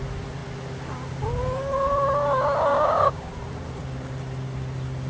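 A chicken gives one drawn-out call of about two seconds, rising at the start, holding, then stopping abruptly, over a steady low hum.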